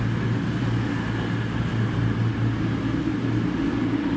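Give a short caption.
A train running at a station platform.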